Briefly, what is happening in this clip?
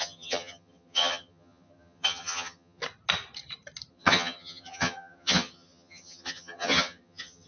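Metal wristwatches and their link bracelets clinking and jangling against each other as a hand rummages through them in a cardboard box. After a short pause, a handful of bangles jingles and clinks as a hand stirs them around in a box.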